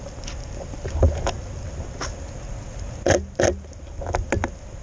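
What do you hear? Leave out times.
Camera shutter of a Sony A7 III firing, in single shots and quick pairs: about a dozen sharp clicks spread through the stretch.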